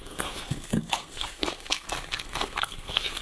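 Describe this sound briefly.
Eating sounds: biting and chewing braised meat, with crinkling of disposable plastic gloves as the hands tear the meat apart, in many short irregular clicks and rustles.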